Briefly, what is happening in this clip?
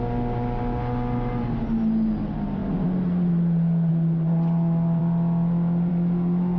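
Race car engine running hard under load.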